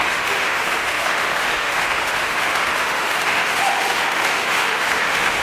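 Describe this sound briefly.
Concert audience applauding steadily in a reverberant concert hall.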